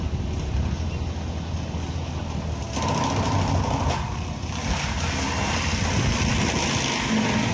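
Forestry mulcher running some way off: a steady low diesel engine rumble, which grows louder and harsher about three seconds in as more grinding noise joins it.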